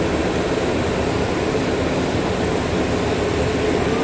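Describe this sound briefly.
Steady hum and rumble inside a 71-631-02.02 low-floor tram car.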